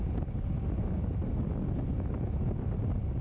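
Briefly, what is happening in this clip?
Loud, steady wind rumble on a GoPro microphone riding a Suzuki M50 cruiser motorcycle at steady road speed on a very windy day, with a faint steady whine beneath it.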